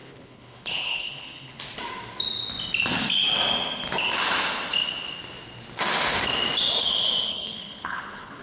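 Badminton doubles rally: rackets striking the shuttlecock about ten times over some seven seconds, the loudest hit about six seconds in, with short high squeaks of sports shoes on the hall floor between the shots. The hits ring on in the hall's echo.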